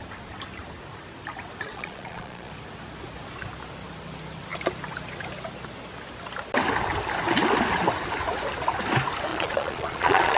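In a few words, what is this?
water splashing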